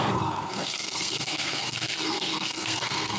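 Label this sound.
frying food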